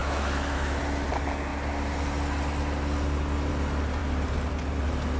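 Road and engine noise heard inside a moving car's cabin: a steady low rumble with tyre hiss at cruising speed.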